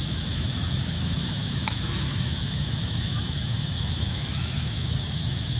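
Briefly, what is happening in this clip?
Steady high-pitched drone of insects calling, over a low outdoor rumble.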